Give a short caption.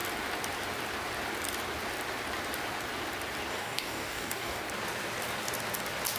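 Steady rain falling, with a wood fire crackling and now and then a sharp pop.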